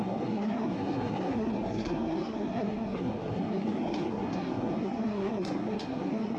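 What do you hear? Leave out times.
Tram running along its track: a steady rumble and hum of motors and wheels, with occasional sharp clicks.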